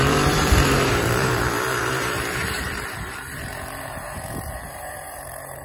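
Gas-powered lawn edger's small engine running, growing steadily fainter as it moves away.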